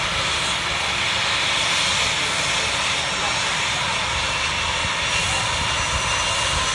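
An air ambulance helicopter's turbine engines running steadily on the ground. The sound is a steady rushing noise with a faint high whine over it.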